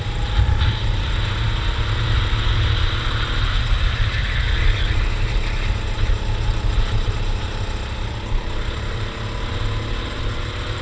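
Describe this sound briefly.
Racing kart engine running under race load.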